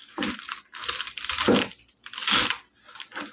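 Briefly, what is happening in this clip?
Kitchen knife cutting lettuce on a plastic cutting board.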